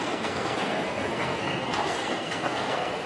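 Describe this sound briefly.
R160-series New York subway train running into an underground station platform at speed: a loud, steady rumble of steel wheels on rail with clicking over the rail joints, echoing in the station.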